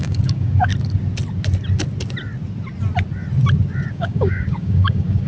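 Grey francolin giving several soft clucking notes, most in the second half, with scattered sharp clicks and a few short falling chirps over a low rumble.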